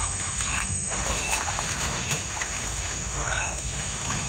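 Dry twigs and leaf litter crackling under footsteps as a person moves into scrub brush, with scattered short snaps, over a steady high insect drone.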